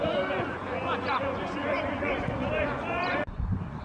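Several men's voices shouting and calling at once across a football pitch during play, stopping suddenly about three and a half seconds in.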